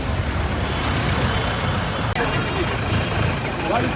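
Army vehicle engine running with a steady low rumble, with brief voices in the second half.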